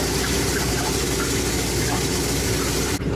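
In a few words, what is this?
water tap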